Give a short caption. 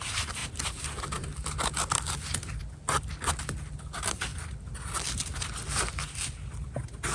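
A mushroom knife and its brush scraping soil off the stem of a freshly picked bolete: a long run of short, irregular scrapes and crackles.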